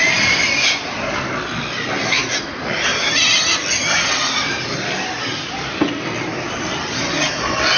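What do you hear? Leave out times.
Penned pigs squealing in several loud bursts.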